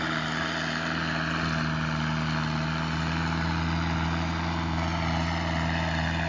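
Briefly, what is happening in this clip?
Kubota M6040SU tractor's diesel engine running steadily under load as it pushes mud with its front blade through a flooded paddy, the note growing louder as the tractor comes close.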